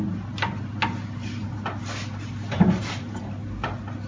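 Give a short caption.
Screwdriver driving a screw into a printer's sheet-metal frame: irregular small clicks and scrapes as the screw turns, over a steady low hum.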